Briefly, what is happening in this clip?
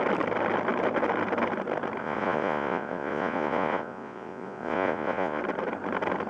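Yamaha Fazer YS250 motorcycle's single-cylinder engine running under way, mixed with a steady rush of wind and road noise.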